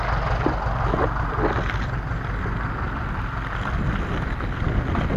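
Wind buffeting the microphone over the steady low rumble of off-road inline skates with three 125 mm urethane wheels rolling on a rough dirt track.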